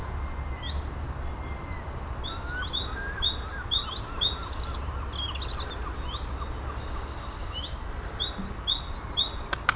Verne Hill Rd, Portland, Dorset - Verne Hill Rd, Portland
28 April, ~10:00